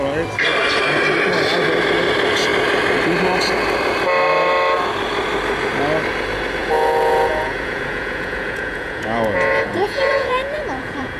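A model truck's horn sounds two short toots about two and a half seconds apart, the second lower-pitched, over a steady engine sound that starts suddenly about half a second in.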